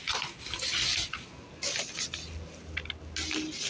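Thin plastic bag and brown paper wrapping crinkling and rustling in irregular crackles as a food parcel is unwrapped by hand.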